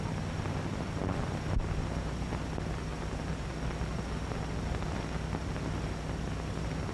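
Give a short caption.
Steady hiss and low hum of a worn early-1930s optical film soundtrack, with a faint high whine and scattered sharp clicks and pops.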